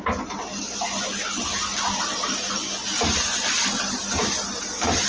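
Hot frying pan on a gas burner hissing, with a few light knocks as the pan is handled. About two and a half seconds in, an uncooked aloo paratha is laid in and the hiss grows into a frying sizzle.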